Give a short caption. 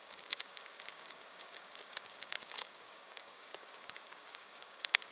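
Irregular clicks, taps and rustles of cut foam shower board panels being handled, stood up and pressed together by hand on a workbench.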